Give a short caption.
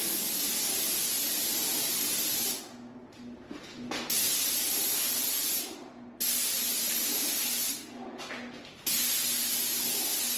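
Airless paint spray gun of a Graco 695 sprayer hissing as paint is sprayed, in five bursts as the trigger is pulled and released.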